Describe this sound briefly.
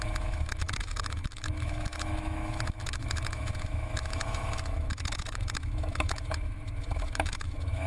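MINI Cooper R56 fitted with a John Cooper Works exhaust, heard at its twin centre tailpipes while driving.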